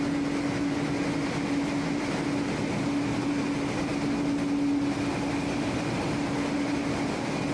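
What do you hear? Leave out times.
Loud, steady machinery din of an LNG carrier's diesel-electric engine room, with a constant low hum over a dense wash of noise and a fainter steady whine above it.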